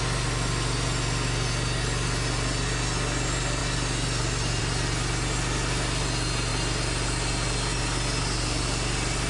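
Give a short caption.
Wood-Mizer LT15 portable bandsaw mill's engine running steadily under load as the band blade saws lengthwise through a red oak cant.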